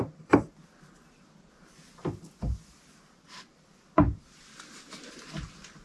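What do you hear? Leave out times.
A series of irregular knocks and clunks as a metal bicycle hub shell and an aluminium bearing press tool are handled and set down on a wooden board under a drill press.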